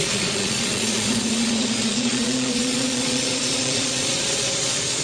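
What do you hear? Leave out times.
Helicopter turbine heard from inside the cabin while parked on the ground.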